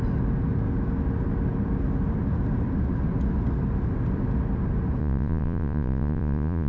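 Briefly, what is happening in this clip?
Boeing 737 MAX 8 cabin noise: a steady drone of the CFM LEAP-1B jet engines and rushing air, with a few steady humming tones over a deep rumble that never changes.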